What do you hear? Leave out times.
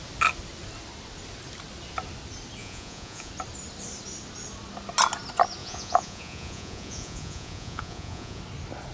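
Small birds chirping in quick high notes.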